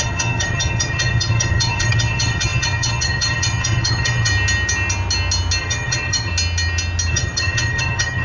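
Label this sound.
crossing bell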